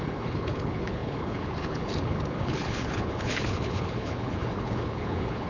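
A paper page of a handmade book turned by hand, a brief crisp rustle about two and a half to three and a half seconds in, over a steady background hum of traffic.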